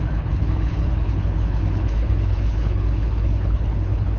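Scania K310UB bus's five-cylinder diesel engine running, heard from inside the passenger cabin as a steady low rumble.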